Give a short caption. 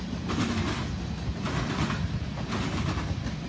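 Freight train of covered hopper cars rolling past close by: a steady heavy rumble of steel wheels on rail.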